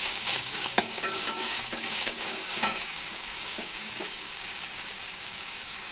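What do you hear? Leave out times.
Sunsunia greens frying in oil in an aluminium kadai, with a steady sizzle.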